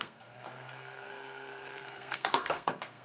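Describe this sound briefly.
A small DC motor spinning the two rubber wheels of a homemade ping-pong ball launcher, running with a steady hum that wavers in pitch as balls are fed through.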